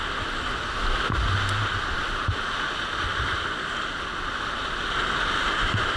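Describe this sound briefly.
Whitewater rapids rushing steadily around a kayak running down a fast Alpine river. Dull thumps of water and paddle against the kayak's hull come at irregular intervals.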